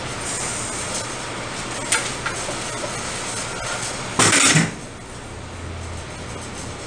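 Small hard parts and tools handled on a work surface during a tablet repair: light clicks and rustling, one sharp click about two seconds in and a louder brief clatter about four and a half seconds in.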